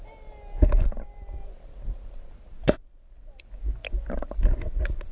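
Muffled sound of a camera held underwater in a shallow river: low rumbling and gurgling, with sharp knocks about half a second in and again about two and a half seconds in, and a run of knocks near the end.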